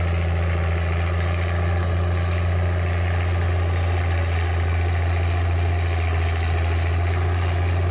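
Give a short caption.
Caterpillar D6 bulldozer's diesel engine running hard as the dozer pushes earth with its blade.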